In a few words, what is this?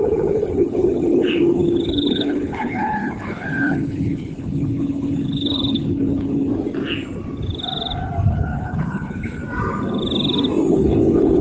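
kite hummer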